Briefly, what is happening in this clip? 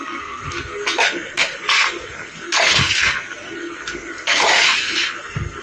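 A spoon scraping and clinking against a metal bowl as sliced ginger, coated in spices and lemon juice, is stirred and tossed.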